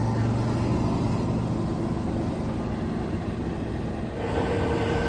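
Fendt tractor running steadily under load, pulling a Dewulf Certa 40 combination potato planter with its tiller through the soil. About two-thirds of the way in, the sound changes to the planter's own machinery up close, with several steady higher whining tones over the running noise.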